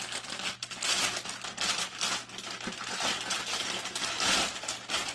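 Plastic wrapping and packing paper crinkling and rustling as parts are unpacked by hand from a cardboard box, a dense run of irregular crackles.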